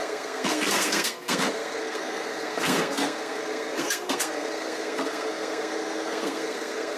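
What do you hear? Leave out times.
Hydraulic power unit running with a steady hum.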